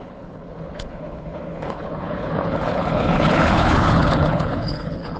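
A fat-tire bike riding past on a gravel road: the crunch and hiss of its tyres grows louder as it comes up, peaks as it passes close about three and a half seconds in, then fades as it rides away.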